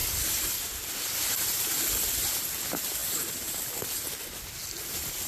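Dry reeds and tall grass rustling and brushing as someone creeps slowly through a reed bed, a steady hiss, with two small sharp clicks about a second apart a little past the middle.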